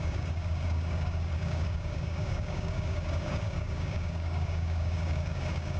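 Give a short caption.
Kitfox light aircraft's engine and propeller running steadily in flight, a constant low drone with no change in power.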